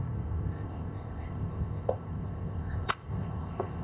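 A softball bat striking a pitched ball: a sharp ringing ping about three seconds in, with another sharp knock about a second before it. Both sound over a steady low outdoor rumble.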